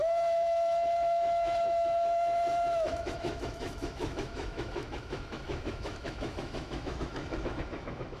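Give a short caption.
Steam locomotive 423.0145 (ČSD class 423.0 'velký bejček') working a freight train, its exhaust beating in a rapid even rhythm.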